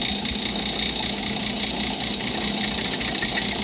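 South Bend lathe running with a 5/8 in two-flute end mill turning in its chuck, milling a 45° V into a metal part clamped to an angle plate on the cross slide. A steady, even machine sound with a faint rapid ticking from the cut.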